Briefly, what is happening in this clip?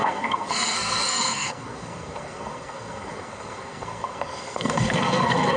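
Scuba diver breathing underwater through an open-circuit regulator: a bubbling rumble of exhaled air.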